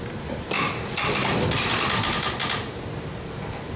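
Two office chairs on casters pushed apart and rolling across a hard floor: a short burst as they push off, then the wheels clatter rapidly for about a second and a half before dying away.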